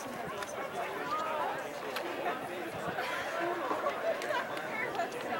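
Background chatter of many voices talking over one another, with no single voice standing out.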